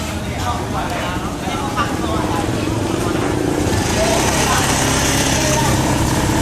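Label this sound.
motorcycle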